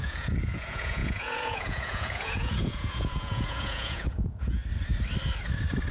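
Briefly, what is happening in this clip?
Traxxas UDR RC trophy truck's electric motor whining, its pitch rising and falling over and over with the throttle, over a rough low rumble with many knocks.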